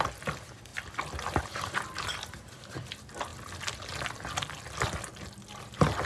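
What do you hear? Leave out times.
A thick, creamy sauce being stirred in a bowl: faint irregular wet clicks and scrapes of the utensil.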